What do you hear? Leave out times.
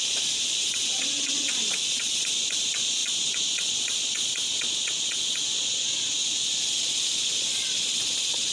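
Steady, high-pitched insect drone, crickets or similar, outdoors in the countryside.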